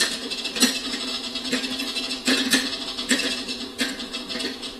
Lörick, Düsseldorf, Deutschland - Düsseldorf, Wevelinghoferstr, kybernetic op art objects
The sound of kybernetic op art objects of the private collection of Lutz Dresen. Here no. 01 an rotating wood object
soundmap nrw - topographic field recordings, social ambiences and art places
Düsseldorf, Germany, 25 April